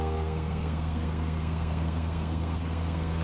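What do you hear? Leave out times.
Cessna Aerobat's piston engine and propeller droning steadily, heard inside the cabin.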